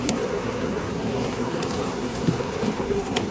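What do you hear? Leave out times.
Honeybee swarm humming steadily, a dense, even buzz from a mass of bees, with a few light taps here and there.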